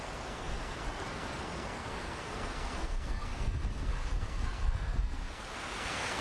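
Wind buffeting the microphone over a steady rushing outdoor background, the gusts heavier from about halfway through, with a few faint short high chirps.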